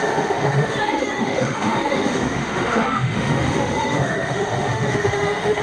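Hose-fed gas torch burning with a steady hiss of flame while it heats the cracked seam of a radiator for soldering.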